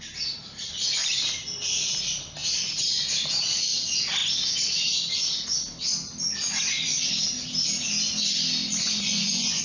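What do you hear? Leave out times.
Lovebird chicks about a month old chirping continuously in a rapid, high-pitched chatter.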